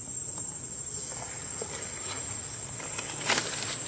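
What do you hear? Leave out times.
A steady high insect tone under faint rustles in grass and dry leaves.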